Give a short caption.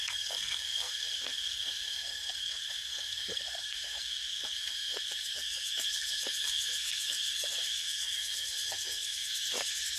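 A steady high-pitched chorus of insects, with frequent short clicks from close-up chewing of food.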